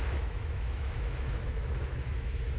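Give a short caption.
Steady, loud wind rush on the microphone of a road bike coasting downhill at about 60 km/h, mostly a deep low rumble with a hiss above it.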